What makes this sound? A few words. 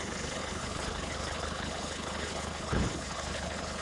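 diesel engine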